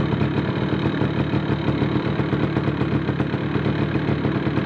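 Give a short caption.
Suzuki RC two-stroke single-cylinder engine idling steadily.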